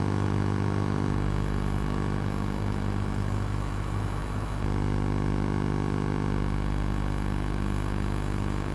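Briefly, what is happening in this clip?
Caterpillar 769C haul truck's large diesel engine running steadily at a constant low speed, with a steady hiss over it.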